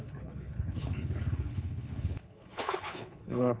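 A steady low engine hum that cuts off suddenly a little past halfway. A man's voice follows near the end.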